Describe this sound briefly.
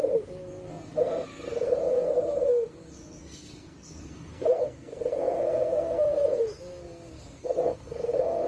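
White ringneck dove (Barbary dove) cooing.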